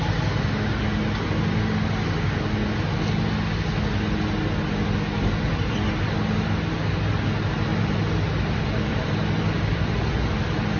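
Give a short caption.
Mercedes-Benz Arocs garbage truck's diesel engine idling steadily.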